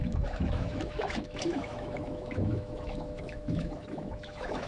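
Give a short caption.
Irregular knocks and bumps aboard a fishing boat, over a low rumble, with a faint steady hum underneath.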